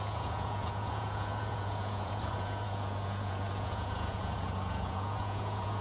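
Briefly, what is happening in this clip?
Snowmobile engine running steadily while under way, towing a loaded passenger sled over snow, with a thin whine above the engine note.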